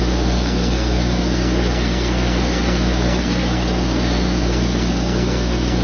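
Grated carrots heating in sunflower and grapeseed oil in a pan on an electric stove, giving a faint, steady sizzle as the oil starts to bubble, over a low electrical hum.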